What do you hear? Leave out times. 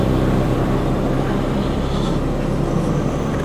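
Honda VFR800 motorcycle's V4 engine running steadily while riding, with no revving.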